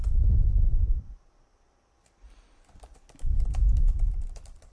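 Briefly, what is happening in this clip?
Computer keyboard typing in quick, irregular keystrokes.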